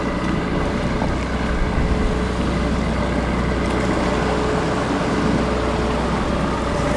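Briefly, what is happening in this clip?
Commuter ferry under way: a steady engine drone with an even rushing noise over it and a few faint steady tones.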